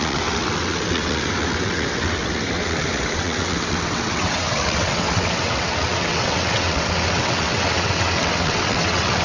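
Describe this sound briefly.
Stream water pouring over a low rock ledge: a steady rush of running water close to the microphone.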